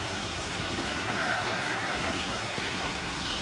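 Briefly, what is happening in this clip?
Windy countryside ambience: a steady rush of wind with scattered short bird chirps.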